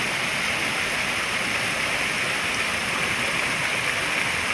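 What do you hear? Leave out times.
Running water at a koi pond: a steady, even rush of splashing water that does not change.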